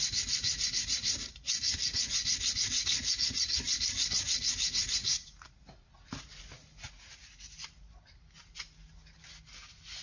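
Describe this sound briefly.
Steel Dnepr 650 tappet face being lapped flat by hand on 150-grit sandpaper wetted with WD-40, on a flat steel plate.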